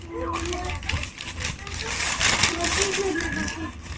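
Soft voices in the room, quieter than close speech, with rustling and small handling noises in between.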